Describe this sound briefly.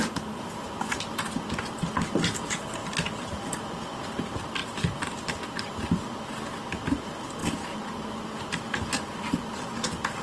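Kittens' paws and claws tapping and scrabbling on corrugated cardboard scratchers: a run of irregular light clicks and taps.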